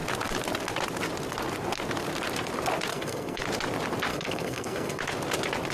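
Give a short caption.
Wood fire crackling in a wood stove: irregular sharp pops and snaps over a soft, steady hiss.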